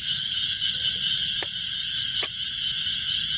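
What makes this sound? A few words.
knife chopping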